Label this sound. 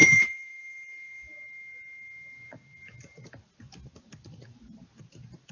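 computer clicks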